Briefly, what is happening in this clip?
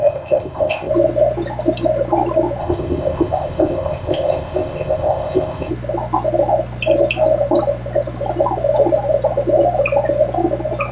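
Aquarium water bubbling and gurgling continuously, with scattered small ticks, over a steady low hum.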